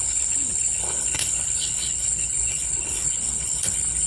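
Steady high-pitched insect chorus, with two short sharp clicks, one about one and a half seconds in and one near the end.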